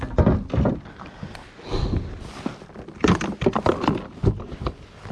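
Irregular knocks and thuds as a just-measured bass and fishing gear are handled in a Hobie Pro Angler 14 fishing kayak.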